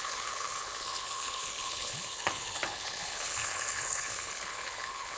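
A spice tempering sizzling steadily in hot ghee in a steel pot: dried red chillies, mustard and cumin seeds, fenugreek, curry leaves and freshly added green chillies frying. A couple of light ticks come about halfway through.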